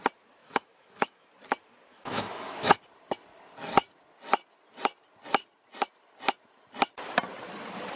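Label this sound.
knife chopping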